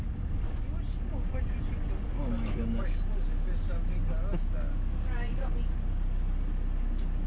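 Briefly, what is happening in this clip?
Steady low rumble of a minibus engine and road noise heard from inside the cabin as it drives.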